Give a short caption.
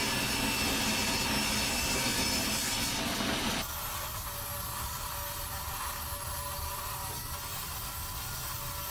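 A 10-inch benchtop table saw running and ripping half-inch wood along its fence, a steady whining cut.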